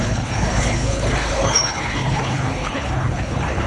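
Indistinct voices talking in the background over a steady low rumble, with a brief high falling chirp a little under two seconds in.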